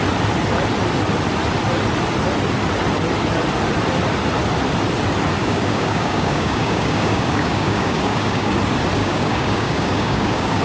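Small creek waterfall pouring over a rock ledge into a pool: a steady, even rush of falling water.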